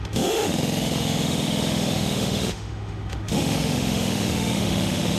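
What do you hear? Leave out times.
Pneumatic impact wrench hammering lug nuts onto a forklift wheel.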